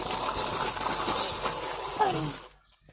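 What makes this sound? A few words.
toy truck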